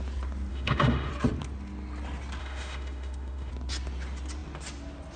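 Wooden cabinet door being opened: a quick cluster of sharp clicks and knocks from its metal latch and the door about half a second in, then a few lighter clicks.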